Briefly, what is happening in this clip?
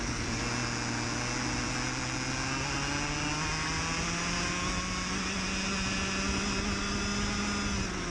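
Onboard sound of a cadet racing kart's small engine at racing revs.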